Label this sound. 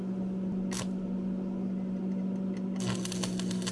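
welding arc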